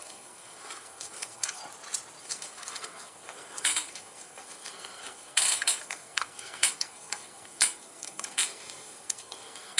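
Scattered light clicks, taps and rubbing of hands pressing wiring back into its clips on a Ducati Hyperstrada's engine, around the front sprocket cover. A few short scratchy rustles stand out, about three and a half, five and a half and nine and a half seconds in.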